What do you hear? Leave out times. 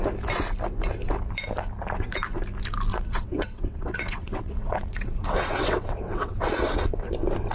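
Close-miked eating of fried noodles.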